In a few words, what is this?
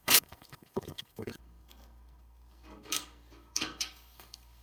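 sheet metal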